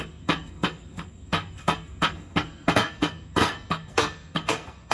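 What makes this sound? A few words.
mortar and pestle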